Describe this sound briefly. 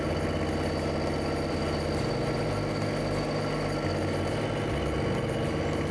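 Dynapac CC950 ride-on double-drum road roller's engine running steadily as the roller drives along the pavement.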